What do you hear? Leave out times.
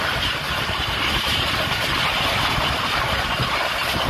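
Passenger train running at speed, heard from inside the carriage: a steady running rumble.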